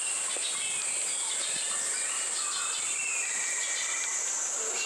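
Steady high-pitched insect buzz, with short, falling bird chirps over it.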